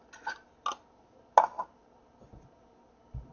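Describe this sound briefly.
Scattered clicks and clatters of a stainless steel food bowl and utensils being handled as food is prepared.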